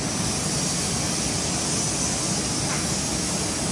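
Steady low rumbling noise of wind buffeting the microphone on an open rooftop, over the distant hum of a city.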